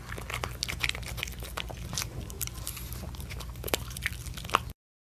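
A pug eating a peeled banana from a hand: a quick, irregular run of wet lip-smacking and chewing clicks that stops abruptly about five seconds in.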